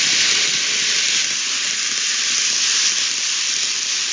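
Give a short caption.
TOMIX N gauge model of a 15-car JR 185-0 series train running on TOMIX superelevated plastic track: a steady rolling hiss of the wheels and motor.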